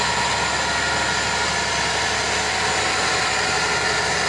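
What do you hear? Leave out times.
Class 57 diesel locomotive 57314 pulling away with its train.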